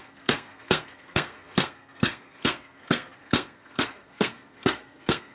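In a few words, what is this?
power hammer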